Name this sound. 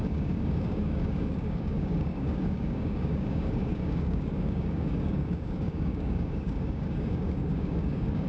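jet engine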